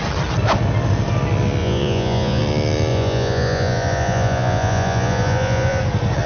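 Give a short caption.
Yamaha MT-03's parallel-twin engine pulling under way.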